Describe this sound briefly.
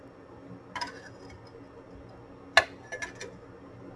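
Scattered light clicks and metallic clinks as a circuit board and sheet-metal shield are handled and seated back into an 8-track player's chassis.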